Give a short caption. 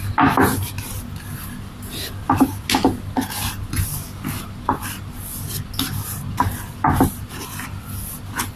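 Hands kneading a ball of yeast bun dough on a wooden board: irregular knocks and thumps of dough and hands against the board, a few of them louder.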